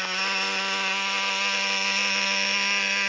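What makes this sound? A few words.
nitro RC engine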